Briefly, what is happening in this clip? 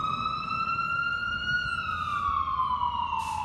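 Fire engine leaving its station.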